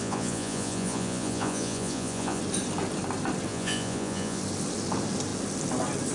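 Butter and oil sizzling in a small stainless steel saucepan on a solid-top range, with a few light clinks of metal pans over a steady low hum.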